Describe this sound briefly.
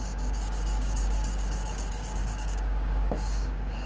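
Writing.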